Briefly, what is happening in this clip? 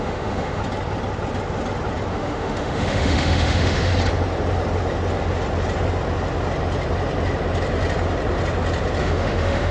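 Diesel locomotive approaching with a steady engine whine.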